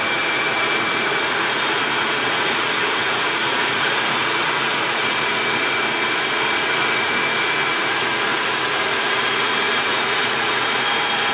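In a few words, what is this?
shop vacuum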